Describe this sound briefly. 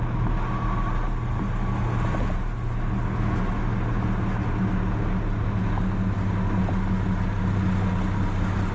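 Audi RS Q8's twin-turbo V8 exhaust, with its large resonator deleted, heard close to the tailpipe while driving.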